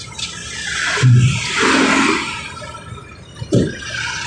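Road traffic heard from inside a moving vehicle: a rushing whoosh swells about one and a half seconds in and fades, with a dull knock just before it and a sharp click about three and a half seconds in.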